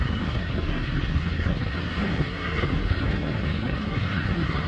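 Yamaha R15 motorcycle riding along, its engine running steadily under a loud, even rush of wind over the microphone.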